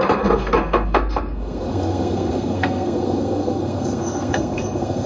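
A quick run of about seven sharp metal clanks on a steel truck chassis rail in the first second and a half, each ringing briefly. Then a steady low running noise with a few light clicks.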